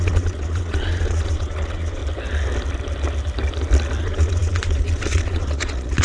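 Wind buffeting an action camera's microphone over the rolling tyre noise of a mountain bike coasting down a tarmac road. A sharp knock near the end.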